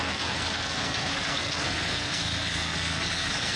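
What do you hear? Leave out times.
Heavy diesel machinery running steadily under load.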